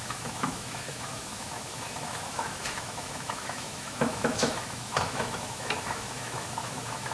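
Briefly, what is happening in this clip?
A long spoon stirring pasta in a pot on the stove, knocking and clinking against the pot now and then.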